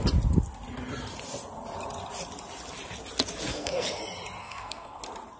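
Pickup truck door being opened and handled, with a low thump right at the start, followed by quiet outdoor background with a few faint clicks.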